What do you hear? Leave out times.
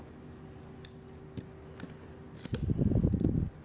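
Rubber bands being worked off a plastic Rainbow Loom, with scattered light clicks and snaps.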